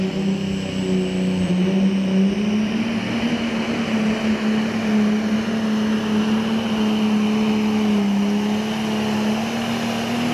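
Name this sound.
tractor engine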